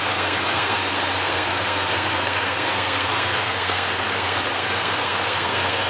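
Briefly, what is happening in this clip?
IPACK YR 700 can body welding machine running steadily.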